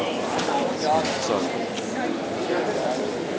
Into the commercial street called Meir, on a colorful saturday afternoon, people walking quietly. A piano player, called Toby Jacobs. He's speaking to people while playing !